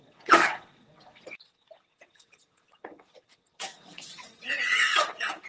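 Water splashing and sloshing in a pot of scalding water as a chicken is dunked before plucking, a short splash just after the start and a longer one about four seconds in.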